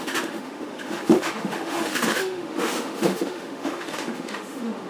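Plastic toys clattering and knocking as they are handled and moved about, in a string of separate knocks with the sharpest one about a second in.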